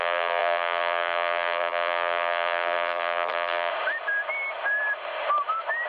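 Steady band-noise hiss from a CRT SS 9900 CB transceiver receiving upper sideband on 27.555 MHz, with no station coming through. Several short whistles at different pitches cut in over the hiss in the last few seconds.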